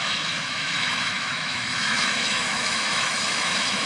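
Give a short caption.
Twin jet engines of an Airbus A320-family airliner running loud as it rolls past on the runway, a steady roar with a whine that swells.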